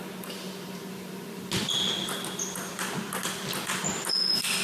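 Table tennis rally: the celluloid ball clicking off bats and table in quick succession, starting a little under two seconds in, with a few short high squeaks among the hits. A steady low hum runs underneath.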